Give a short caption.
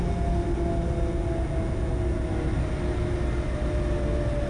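Electric train running through a station, heard from the cab.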